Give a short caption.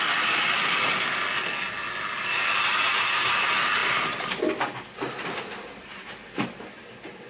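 Electric model railway train running along the track, a steady whirring of its motor and wheels.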